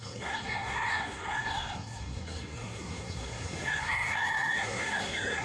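A rooster crowing twice, two drawn-out calls a few seconds apart, the second louder.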